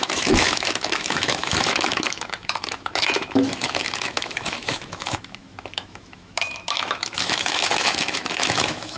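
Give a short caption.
A clear plastic bag crinkling in bursts as a hand rummages through dried soapnut (reetha) shells, with light clicks of the brittle shells being dropped one by one into a glass bowl.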